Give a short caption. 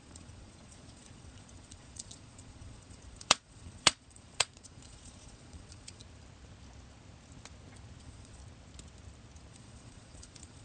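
Wood fire burning in a fireplace.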